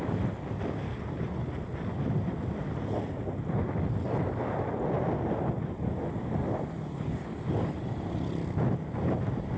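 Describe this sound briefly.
Wind buffeting the microphone of a moving vehicle, noisy and gusting, over a steady low engine hum.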